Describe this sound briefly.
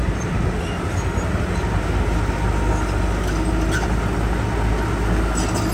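Diesel engine of heavy earthmoving machinery running steadily under load, with scattered short metallic knocks and clanks.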